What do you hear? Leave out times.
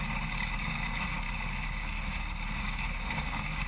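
Harley-Davidson Road King motorcycle with its V-twin running at a steady cruising speed, with wind and road noise.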